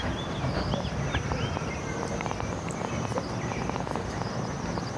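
Outdoor ambience: small birds chirping in short rising and falling notes during the first second and a half, over a steady high hiss, with a run of light clicks in the middle.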